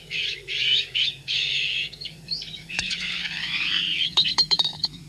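Birds chirping and trilling in the background. Near the end come a few quick sharp clicks, a golf ball dropping into the cup.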